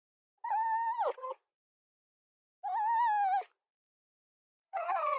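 Fox giving three drawn-out whining calls about two seconds apart, each just under a second long with a wavering pitch; the last one slides down in pitch.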